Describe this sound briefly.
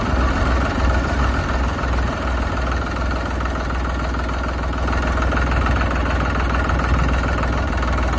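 Engine idling steadily, a tractor-like diesel running sound.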